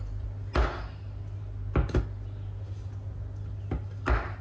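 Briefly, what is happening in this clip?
A chef's knife chopping a bar of dark chocolate on a bamboo cutting board.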